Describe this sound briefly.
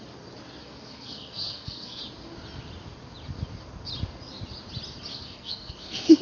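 Small birds chirping and twittering steadily in the background.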